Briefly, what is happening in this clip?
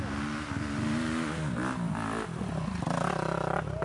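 Honda CRF 250F single-cylinder four-stroke dirt bike engine, heard close up from on the bike, revving up and down again and again as it is ridden over a rough trail. Knocks and clatter from the bike over the ground come through.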